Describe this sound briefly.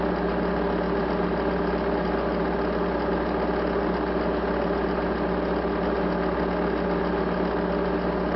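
A steady, unchanging mechanical hum with several steady tones.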